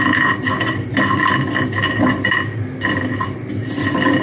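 Dry lentil dumplings (bori) rattling and scraping in a hot nonstick frying pan as they are stirred with a silicone spatula, dry-roasting with no oil: a run of light, irregular clicks and scrapes.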